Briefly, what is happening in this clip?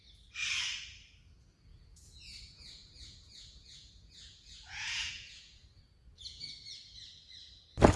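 Forest birds singing: high, rapid chirping trills and repeated call phrases.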